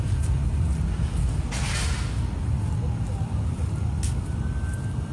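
Street traffic rumbling steadily, with a short hiss about halfway through and a faint siren slowly rising near the end.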